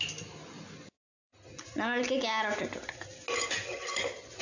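Metal plate scraping and clattering against the rim of a pressure cooker as grated carrot is tipped in, with a loud pitched scrape about two seconds in.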